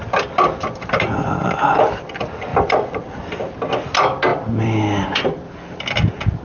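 Irregular metal clicks and clinks of a socket and extension being worked onto an axle bearing retainer plate nut behind a brake backing plate, with one sharper clank about four seconds in.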